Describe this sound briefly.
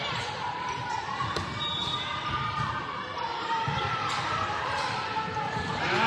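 Indoor volleyball game: players and spectators calling and shouting over thumps of the ball, echoing in a large gymnasium.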